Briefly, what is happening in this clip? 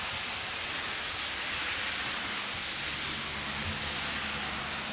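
Heavy rain pouring steadily in a thunderstorm.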